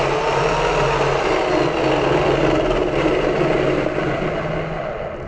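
Electric drill running at speed, spinning a cardboard disc clamped in its chuck. It starts abruptly just after the start, runs steadily, and winds down near the end.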